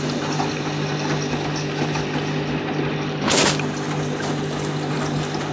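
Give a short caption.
Candy Grand'O Vita washing machine taking in water for a deep rinse: water rushing into the drum with a steady electrical hum.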